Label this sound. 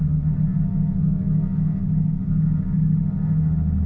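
aircraft engine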